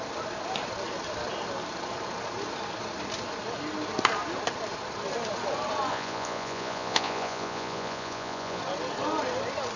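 Indistinct chatter of players and onlookers at a softball field, with two sharp knocks, one about four seconds in and one nearly three seconds later, from the softball striking a bat or glove.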